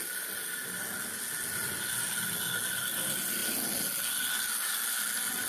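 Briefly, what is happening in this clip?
American Flyer 740 motorized toy handcar running laps on its track: a steady high whine from its small electric motor and gearing.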